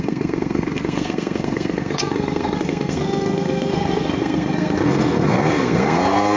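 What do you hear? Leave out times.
RCGF 55cc two-stroke petrol engine of a 30% scale P-51 Mustang model plane running at low speed as it taxis on grass, its pitch wavering.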